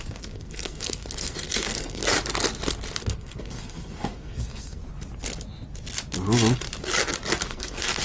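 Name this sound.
foil wrapper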